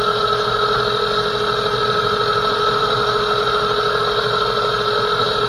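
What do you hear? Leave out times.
Metal lathe switched on and running steadily, a constant machine whine over a low hum.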